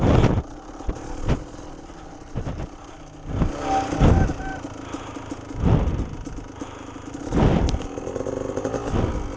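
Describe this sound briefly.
Kawasaki KDX 200 two-stroke dirt bike ridden over a snowy, rutted track.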